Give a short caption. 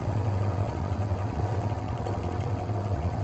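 Brastemp Ative BWL11 top-load washing machine in its spin.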